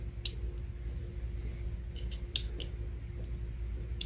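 Scattered light, sharp clicks of small metal hardware being handled and fitted by hand, several close together about two seconds in, over a faint steady low hum.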